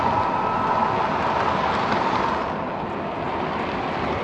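O-scale three-rail model freight cars rolling past on metal track: a steady rolling noise of wheels on rail, easing slightly about two and a half seconds in.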